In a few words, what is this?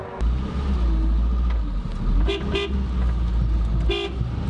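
car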